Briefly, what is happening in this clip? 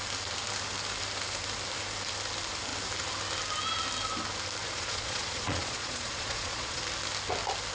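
Tempeh and vegetable stir-fry sizzling steadily in a wok on the stove.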